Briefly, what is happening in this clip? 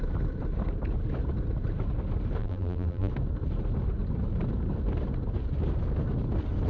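Heavy wind buffeting the microphone, with steady rolling rumble from an engineless gravity race car coasting downhill at speed. Small rattles and ticks come through now and then.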